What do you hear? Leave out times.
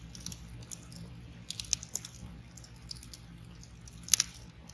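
Wood fire crackling in a metal fire ring: a log over glowing embers gives off irregular sharp pops and snaps.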